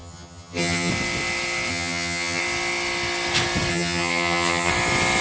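A small engine runs steadily at a constant pitch, with a hiss over it. It comes in abruptly about half a second in, and its lowest note shifts near the end.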